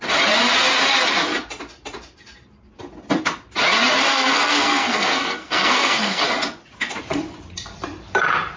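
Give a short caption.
Small electric chopper grinding walnuts to a powder.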